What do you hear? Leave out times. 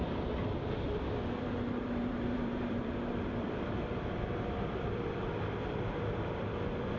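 Case IH combine harvester running under load while cutting wheat: a steady drone of engine and threshing machinery, with faint steady hums that come and go.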